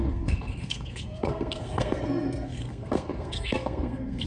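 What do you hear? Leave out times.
Tennis balls struck with racquets in a quick volley exchange at the net.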